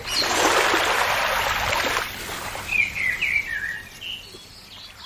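A soft rushing noise for about two seconds, then a few short bird chirps, fading out.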